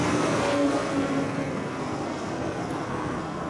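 A car driving past on the road, engine and tyre noise swelling to its loudest about half a second in and then easing off.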